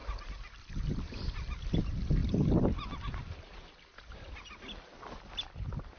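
Herring gulls calling overhead in short, repeated cries, over a low rumble of wind buffeting the microphone that is strongest about one and a half to two and a half seconds in.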